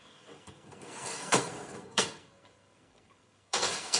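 Metal baking tray being taken out of an oven: two sharp metallic clicks in the middle, then a loud rattling scrape as the tray slides out along the oven rails near the end.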